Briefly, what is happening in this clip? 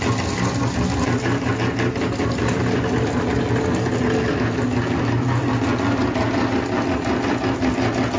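A motor-driven meat grinder running steadily with a low hum, its auger crunching small hard coloured pieces into crumbs with a continuous dense crackle.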